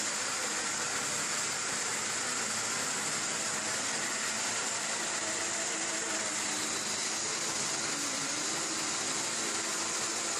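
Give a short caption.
Light dump truck's engine running hard at steady high revs as it tries to pull out of the mud, its rear wheels spinning in the slop: a loud, unbroken mechanical drone.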